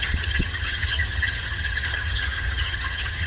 hydrophone in the city's lake. some low noise from the traffick, some motor noise from the water pump, some water insects and underwater flows
Utena, Lithuania